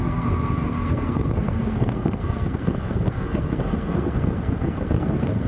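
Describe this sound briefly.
Yamaha VMax 250 HP four-stroke outboard running steadily while towing a water skier, with wind on the microphone and the wash of the wake.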